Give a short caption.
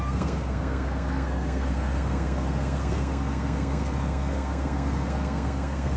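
A few clusters of sharp clicks and knocks.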